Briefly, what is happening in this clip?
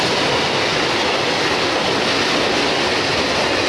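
Freight train of tank wagons rolling past: steady wheel-on-rail noise.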